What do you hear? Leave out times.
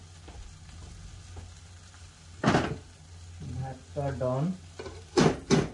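Okra and potatoes frying in an iron pan.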